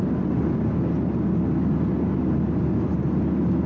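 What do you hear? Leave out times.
Steady cabin drone of a Boeing 737-900ER airliner in flight, the airflow and engine noise heard from an economy seat, with a low, even hum underneath.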